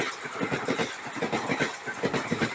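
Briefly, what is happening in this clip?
Express train passing close by on the adjacent track.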